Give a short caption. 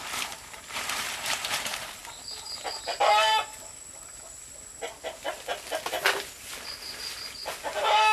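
Chickens calling over and over.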